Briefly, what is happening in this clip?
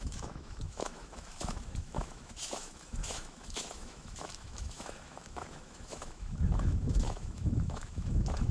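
A hiker's footsteps on a dry dirt and leaf-littered mountain trail, a steady walking rhythm of crunching steps.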